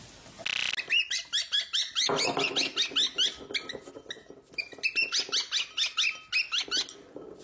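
Cockatiel chirping in a quick run of short, high, rising notes, about five a second, with a brief pause midway.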